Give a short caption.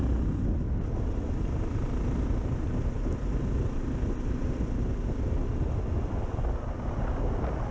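Motorcycle riding at road speed: wind buffeting the bike-mounted camera's microphone over the steady drone of the motorcycle's engine.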